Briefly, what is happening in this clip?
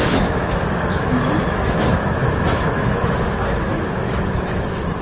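Older high-floor Vienna tram running on its rails, heard from inside the passenger car: a steady rumble and rattle of wheels on track with scattered clicks.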